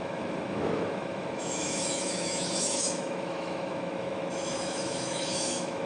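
Water-cooled rotating grinding wheel running with a steady hum, and twice a knife blade ground against it, each a hissing scrape of about a second and a half.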